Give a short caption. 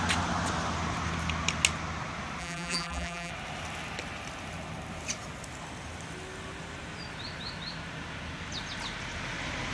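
A stand-up scooter rolling past on an asphalt path.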